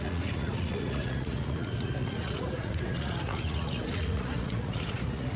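Indistinct voices of people talking in the background over a steady low rumble, with a few sharp clicks scattered through.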